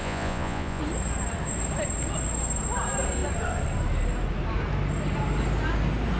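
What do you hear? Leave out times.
Busy city street ambience: a steady rumble of buses and cars, with passers-by talking.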